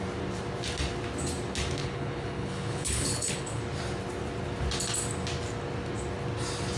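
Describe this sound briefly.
A few short, sharp clinks of a small hard dish knocking on a tile floor.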